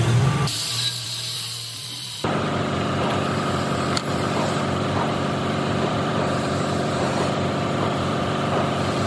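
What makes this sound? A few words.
machine hum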